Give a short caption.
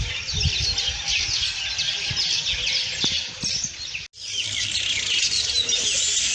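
Many birds chirping and calling at once in a dense, continuous chorus.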